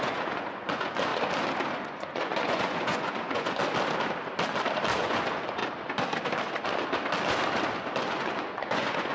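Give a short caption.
Fireworks display in a rapid-fire starmine barrage: many aerial shells bursting close together, a dense run of bangs and crackle.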